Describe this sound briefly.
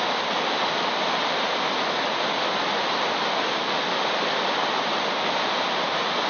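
Water pouring in a sheet over a weir and churning into white water below: a steady, even rush with no change throughout.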